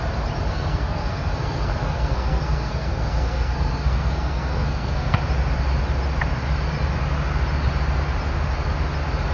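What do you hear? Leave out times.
A distant Boeing 737-500's CFM56 jet engines running at low thrust while it lines up on the runway for takeoff: a steady low rumble with a faint thin whine.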